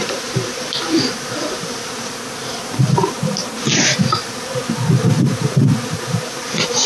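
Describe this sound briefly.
Honeybees buzzing around an open hive, a steady hum with louder swells as bees fly close.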